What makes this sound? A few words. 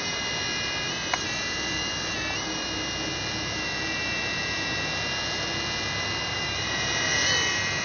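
toy helicopter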